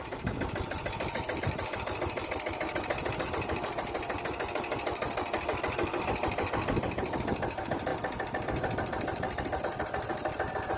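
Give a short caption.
Small mini tractor's single-cylinder engine chugging steadily as the tractor is driven across a ploughed field, a fast, even run of firing pulses at a constant pace.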